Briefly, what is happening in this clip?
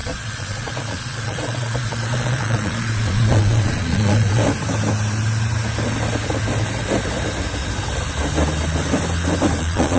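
Cordless drill spinning a mixing rod in a backpack sprayer's plastic tank, a steady motor whir with the fertilizer solution churning and knocking against the tank.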